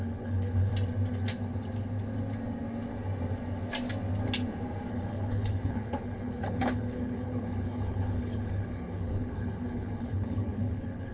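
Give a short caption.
In-car sound of a BMW 325i race car's straight-six running hard under full throttle as it accelerates on track, with a steady low drone and a few sharp clicks and rattles in the cabin.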